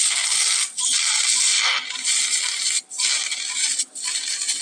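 Surgical suction tip aspirating saline flush from a spinal drill slot. It makes a loud hissing slurp for about the first two seconds, then a softer, uneven sucking noise that cuts out briefly a few times.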